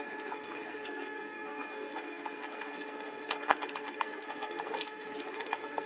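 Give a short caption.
Close-miked chewing and mouth sounds of someone eating fried rice by hand: irregular wet clicks and smacks, with fingers picking at the rice on the plate. A steady faint hum lies beneath.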